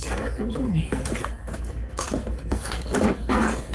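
A large cardboard box being opened: the lid slid and lifted off, with several short scraping and rustling sounds of cardboard against cardboard.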